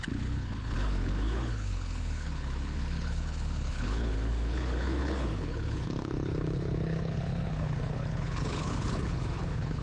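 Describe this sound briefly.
BMW R1250 GSA's boxer-twin engine pulling away from a stop and climbing a rocky trail, its revs rising and falling with the throttle. Short knocks over the stones are heard now and then.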